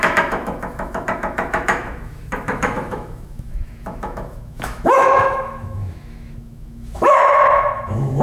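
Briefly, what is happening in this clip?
Cocker spaniel barking: three loud barks.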